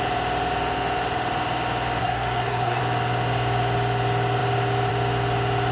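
Sideloader trailer's hydraulic power pack running steadily with a constant whine, driving the extendable rear chassis section out by remote control.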